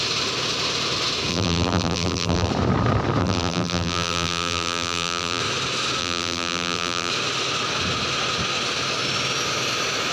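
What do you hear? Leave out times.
Dump truck diesel engine running steadily.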